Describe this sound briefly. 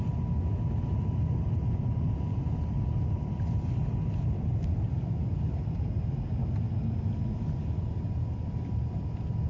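Cabin noise inside an Iveco Daily route minibus on the move: steady engine and road rumble with a faint, steady high whine.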